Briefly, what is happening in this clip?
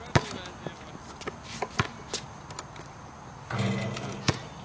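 Basketball bouncing on a hard outdoor court: a handful of irregularly spaced sharp thuds.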